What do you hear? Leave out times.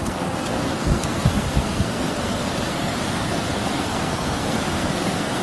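Sea surf washing in over the shallows, a steady rush of breaking waves, with wind buffeting the microphone in low gusts.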